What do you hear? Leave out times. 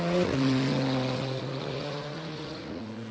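Porsche 991 GT2 RS twin-turbo flat-six accelerating past at full throttle.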